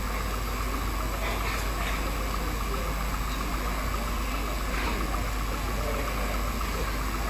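Steady low hum with a hiss over it, and a few faint clicks about one and a half seconds in and again a few seconds later.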